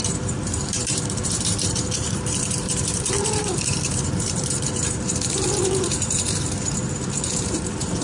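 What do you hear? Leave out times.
Light rustling, patter and clicks of kittens scampering and pouncing on dry dirt and leaves, over a faint steady hum.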